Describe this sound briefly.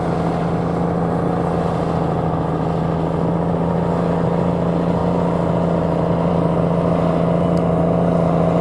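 JCB Fastrac 185 tractor's six-cylinder diesel engine running steadily under load while pulling a five-furrow reversible plough through the soil, growing gradually louder.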